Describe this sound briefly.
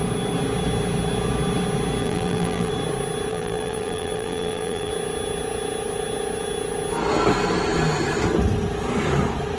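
Kellenberger Kel-Varia CNC universal cylindrical grinder running with a steady hum, broken by four short whirring axis moves whose pitch dips and rises. These are the X and Z slides traversing as the machine repeats a positioning routine, checked for repeatability against a dial test indicator.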